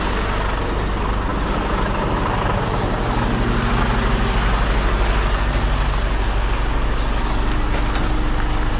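Semi-truck tractor unit's diesel engine running steadily, a little louder from about three and a half seconds in.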